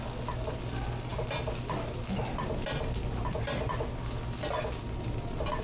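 Small dried anchovies frying in plenty of oil in a pan, sizzling steadily while being stirred, with irregular light clicks and scrapes of the stirring and one sharper click about two and a half seconds in. It is the early stage of crisping the anchovies before the seasoning goes in.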